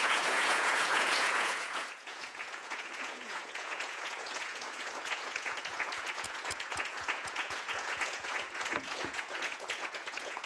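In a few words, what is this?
audience applause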